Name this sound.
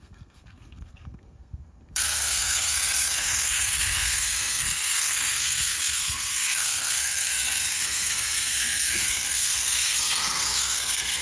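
cleaning jet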